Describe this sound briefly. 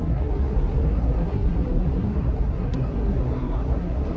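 Steady low road and engine rumble of a 1-ton truck driving at highway speed.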